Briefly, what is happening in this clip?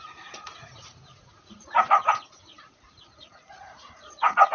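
Chickens clucking: a dozen or so short calls at irregular intervals, a few of them longer and more drawn out.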